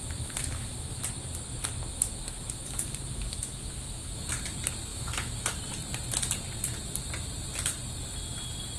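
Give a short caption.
A metal ladle clinking and scraping against a steel kadai during stirring.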